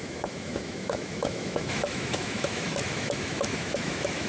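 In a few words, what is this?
knocking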